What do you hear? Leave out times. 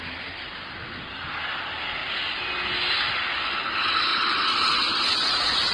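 Four-engine jet airliner flying low overhead, its engine noise growing steadily louder as it approaches.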